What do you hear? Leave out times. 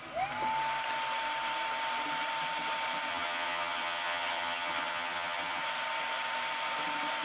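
Hot-air rework station blowing as it desolders a small surface-mount MOSFET from a laptop motherboard: a few light clicks.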